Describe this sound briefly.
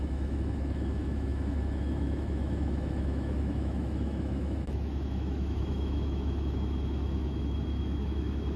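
Helicopter rotor and engine, heard from inside the cabin as a loud, steady drone.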